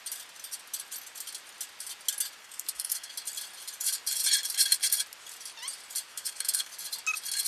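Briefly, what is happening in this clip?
A string of clear mini Christmas lights being threaded through the bars of a wire birdcage.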